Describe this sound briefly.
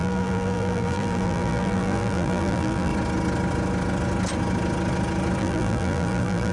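Kubota M108S tractor's diesel engine running at raised revs.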